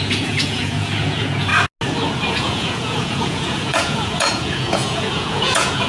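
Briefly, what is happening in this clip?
Kitchen knife chopping vegetables on a thick wooden chopping block.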